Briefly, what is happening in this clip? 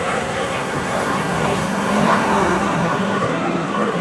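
Rugby players and onlookers calling and shouting on the field over a steady low engine-like hum.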